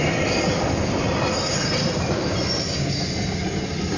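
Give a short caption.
Container wagons of a KiwiRail freight train rolling past with a continuous rumble of wheels on rail.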